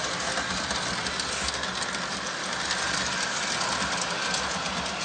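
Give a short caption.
Toy electric trains running on three-rail track: a steady low hum with a fine, rapid clicking of the wheels on the rails.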